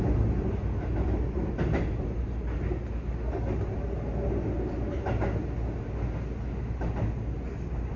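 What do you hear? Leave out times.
Keihan 3000 series electric train running, heard from the driver's cab.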